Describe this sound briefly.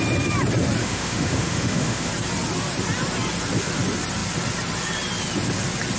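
Low, fluctuating rumble of wind buffeting an outdoor microphone.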